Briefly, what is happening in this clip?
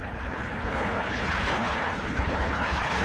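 Wind buffeting the microphone outdoors, with a steady low rumble.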